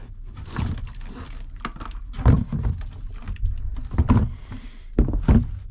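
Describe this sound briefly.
Discarded goods being handled and dropped into a cardboard box inside a dumpster: an irregular run of knocks and thuds, with some liquid sloshing.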